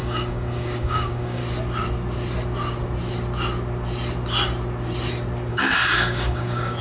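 A man breathing hard in short quick breaths, about two a second, while doing push-ups, over a steady low hum. About five and a half seconds in comes a louder, heavy exhale as the set ends, followed near the end by a sharp click.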